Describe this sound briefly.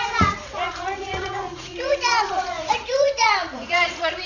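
Young children's excited voices: overlapping high-pitched calls, squeals and drawn-out shouts with no clear words.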